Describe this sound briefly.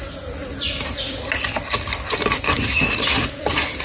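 Wooden pestle pounding chili, garlic and seasonings in a mortar.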